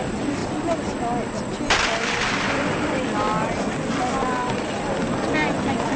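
A starting pistol fires once about two seconds in, the signal that starts the 100 m sprint. Spectators' voices call out after the shot.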